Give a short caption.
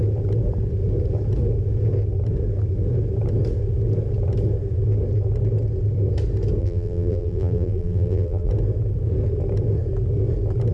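Steady low rumble of a road bike's tyres and the road surface shaking a handlebar-mounted camera, mixed with wind on its microphone, with a few faint ticks.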